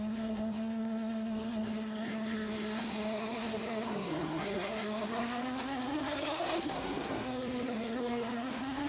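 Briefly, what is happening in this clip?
IndyCar race car engines at speed.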